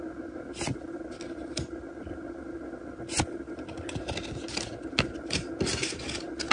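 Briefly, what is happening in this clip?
Pokémon trading cards handled one by one.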